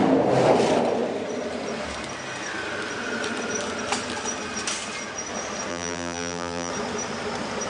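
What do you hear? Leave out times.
Citroën GT Concept's engine running at a standstill. It is quieter for the first stretch.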